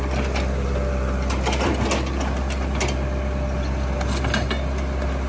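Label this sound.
excavator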